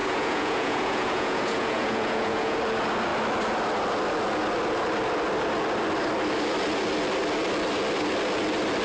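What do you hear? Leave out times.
Steady, loud running noise of a tug underway at sea: engine and machinery drone mixed with rushing water.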